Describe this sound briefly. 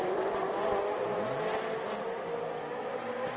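Ferrari 458 Challenge race cars' V8 engines at racing revs, passing and pulling away, their sound fading.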